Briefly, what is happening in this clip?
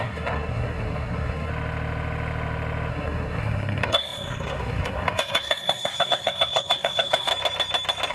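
Engine of a tracked solar pile driver running steadily.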